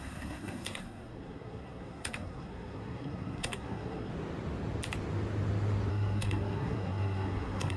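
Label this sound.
click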